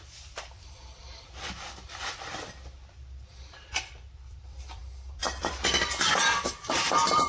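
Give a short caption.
Metal knocking and clinking as an RCV axle's CV cup is forced into a GM Dana 44 steering knuckle, a tight, hard fit.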